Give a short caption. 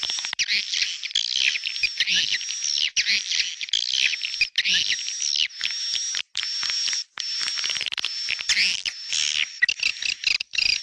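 Swiftlet lure call for a swiftlet house: a dense, continuous twittering of many swiftlet chirps.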